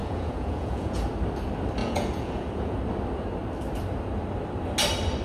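A handful of sharp metallic clinks, the loudest about four and a half seconds in, over a steady low rumble.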